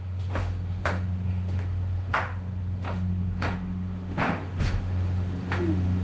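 Footsteps going down concrete stairs: about nine sharp, irregularly spaced steps, over a steady low hum.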